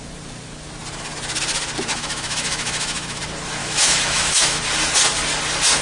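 Rattling, hissing percussion in the dance's score. A faint, fast, dry rattle builds up, then four sharp hissing shakes come about half a second apart near the end.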